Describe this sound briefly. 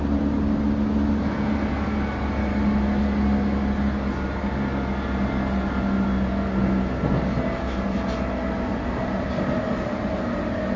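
1996 Tube stock train heard from inside the car at speed: steady wheel and track rumble under a constant traction-motor whine.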